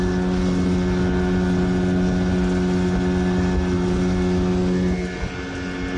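Outboard motor of a small fibreglass fishing boat running steadily at speed across open sea. The note dips briefly and shifts slightly about five seconds in, then holds steady again.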